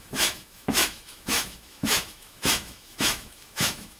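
Sharp, short exhales in a steady rhythm, about two a second, from a person jogging in place with high knees and punches, breathing out on each punch.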